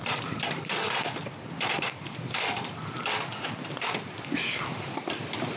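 Wood campfire burning and crackling, with sharp irregular pops and snaps.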